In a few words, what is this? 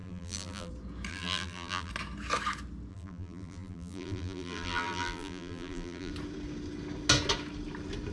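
knife chopping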